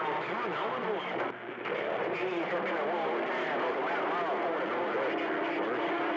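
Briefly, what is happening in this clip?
CB radio receiver on channel 28 carrying a pile-up of distant skip stations: several voices overlap, garbled and unintelligible, with steady and wavering whistles where carriers beat against each other.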